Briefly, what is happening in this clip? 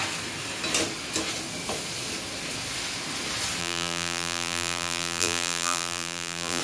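A metal spatula stirring and scraping a pumpkin and fish-head curry in a steel kadai, clinking against the pan again and again, while the food sizzles in the oil.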